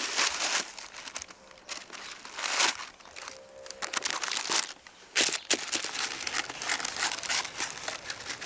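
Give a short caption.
Baking paper crinkling and rustling as it is handled and cut to fit around a baking tray, in dense irregular crackles.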